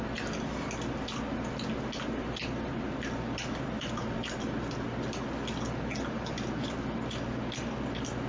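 A man biting into and chewing a slice of pizza close to the microphone: irregular short, wet clicks and smacks of the mouth, several a second.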